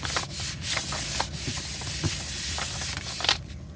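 Hands rubbing and pressing a sheet of cardstock down onto an inked rubber stamp, a faint swishing of skin on paper that transfers the stamped image. The rubbing stops shortly before the end.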